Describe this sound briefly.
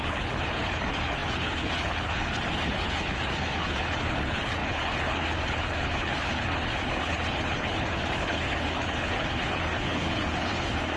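Steady rush of wind on the microphone of a camera mounted on a moving motorcycle, with the bike's engine running underneath as it rides at a constant pace through city traffic.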